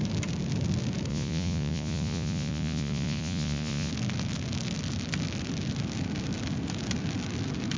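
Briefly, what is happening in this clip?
Wood fire burning in a stove: a steady low rush with scattered small crackles and pops throughout, and one sharper pop late on.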